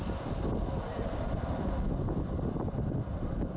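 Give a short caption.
Twin-engine jet airliner on final approach with its landing gear down, passing low overhead.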